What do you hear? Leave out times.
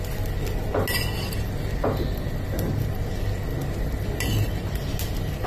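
Seekh kababs being placed on rice in a stainless steel pot: a handful of light, sharp clicks and taps of a utensil against the cookware, about five in all, spread irregularly.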